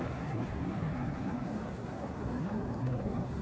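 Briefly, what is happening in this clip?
Thunderstorm.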